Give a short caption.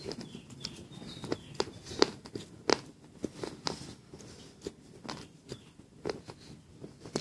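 Slate pencil chips being bitten and chewed close to the microphone.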